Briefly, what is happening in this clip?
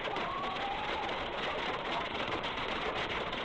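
Hail and heavy rain pelting a car's roof and windshield, heard from inside the cabin as a loud, unbroken clatter and hiss.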